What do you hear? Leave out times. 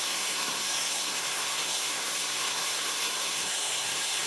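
Handheld angle grinder grinding steel inside a car's front spring pocket, trimming along the weld, running steadily under load.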